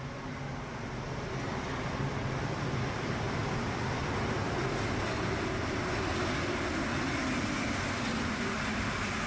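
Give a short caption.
Rubber-tyred MP59 Paris Métro train running into the station and braking, its pitch falling.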